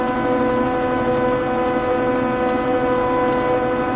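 Stepper motors of a home-built CNC hot-wire foam cutter running as they drive the wire through the foam, a steady whine of several held tones.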